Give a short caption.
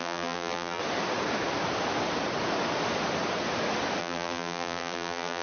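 Steady rush and splash of a large column of water pouring from an opening in the ceiling into the pool below: the Rain Oculus, a man-made indoor water vortex rather than a fountain.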